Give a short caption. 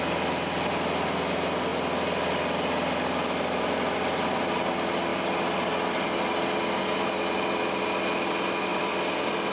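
Robin DR-400 light aircraft's piston engine and propeller running steadily in flight, heard inside the cockpit, with a constant engine tone over airflow noise.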